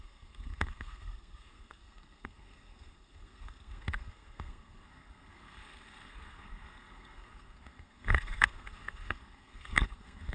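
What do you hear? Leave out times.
Skis hissing and scraping over snow on a downhill run, the hiss swelling and fading with each turn.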